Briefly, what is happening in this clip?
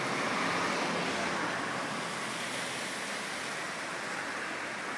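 Small sea waves washing against shoreline rocks, the noise swelling and easing.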